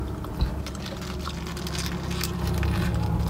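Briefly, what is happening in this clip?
A person eating a burger: quiet chewing and the crinkle of its paper wrapper as small scattered clicks, over a low steady hum.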